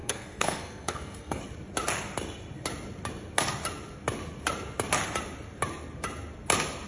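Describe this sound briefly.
Badminton rackets striking the shuttlecock in a fast doubles rally.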